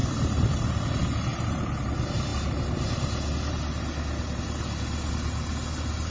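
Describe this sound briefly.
Belarus tractor's diesel engine running with a steady low drone as it sweeps a paved path with a rotary brush.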